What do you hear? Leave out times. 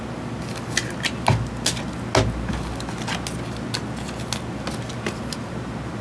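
Sparse, faint clicks and taps of trading cards being handled.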